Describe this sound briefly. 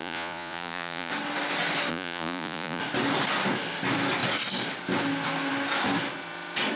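Hydraulic concrete block press running with a steady hum from its electric motor and pump.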